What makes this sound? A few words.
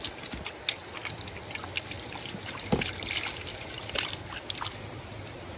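creek water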